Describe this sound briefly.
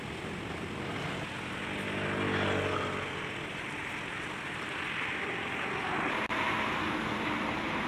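Steady outdoor traffic noise.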